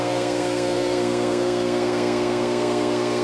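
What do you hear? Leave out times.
Stanley air compressor's motor running steadily, with a continuous hiss of compressed air from the blow gun as dust is blown out of a desktop PC case.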